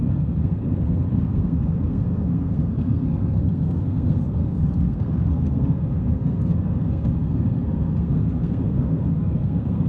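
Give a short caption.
Steady low drone of an airliner in flight, heard from inside the passenger cabin.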